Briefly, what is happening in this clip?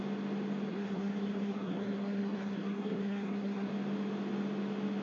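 Steady electrical hum with a fainter higher overtone over a faint hiss, unchanging.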